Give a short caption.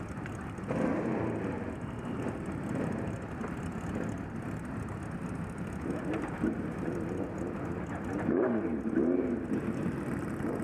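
Several motorcycle engines running as a group of bikes pulls away, with throttles revving up and down.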